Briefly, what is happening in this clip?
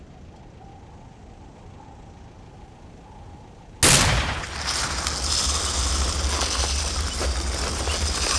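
A faint, steady low ambience.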